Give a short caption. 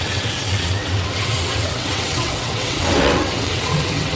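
Puri deep-frying in hot oil in a kadai: a steady sizzle.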